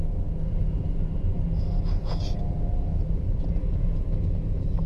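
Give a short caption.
ICE 1 high-speed train running at speed, heard inside the passenger car as a steady low rumble.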